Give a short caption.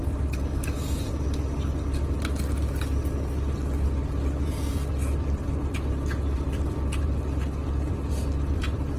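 Mukbang eating sounds: wet chewing and squishing of chewy octopus and beef, with many small clicks of chopsticks and a spoon against the griddle pan, over a steady low hum.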